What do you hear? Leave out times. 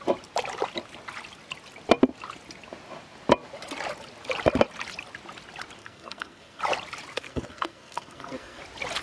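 Water sloshing and splashing as hands wash fruit in a large metal pot of water.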